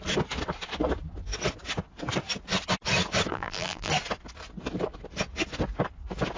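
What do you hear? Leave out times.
Woodworking handling noise: wooden boards and tools knocked, scraped and set down in many short clacks, with a few heavier thumps.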